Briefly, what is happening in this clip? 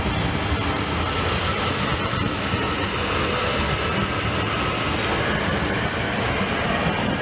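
Passenger multiple-unit train passing close through the station.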